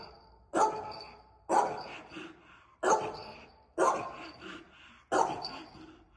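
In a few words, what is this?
dog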